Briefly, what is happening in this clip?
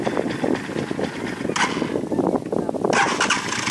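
Small motorcycle engine running at low speed as the bike moves off carrying two riders.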